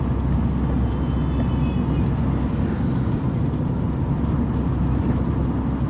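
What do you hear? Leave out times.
Steady engine and tyre road noise heard from inside a vehicle cruising on an expressway, a continuous low rumble.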